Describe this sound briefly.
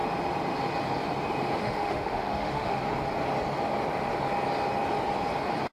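Jet aircraft engines running steadily at low power.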